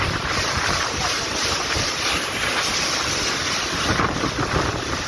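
Strong dust-storm wind blowing hard across the microphone.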